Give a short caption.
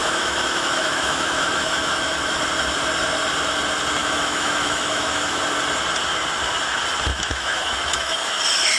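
Racing kart engine heard from an onboard camera at racing speed.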